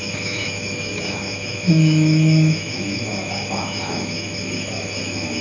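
Crickets chirping in a steady, pulsing chorus, with a brief low hum about one and a half seconds in.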